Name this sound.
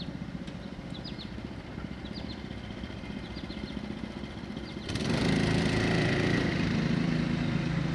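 small engine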